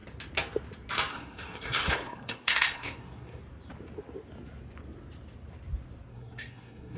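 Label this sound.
gate chain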